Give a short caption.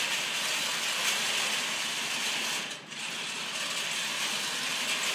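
FRC competition robot driving on carpet, its drive motors and gearboxes giving a steady mechanical whir.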